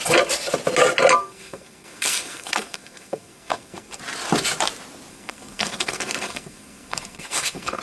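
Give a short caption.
Hand tools working on the rusty steel blade housing and base plate of a Makita 4190D cordless circular saw: irregular scraping, sharp metallic clicks and small clattering knocks as a screwdriver and a pick pry at the corroded parts.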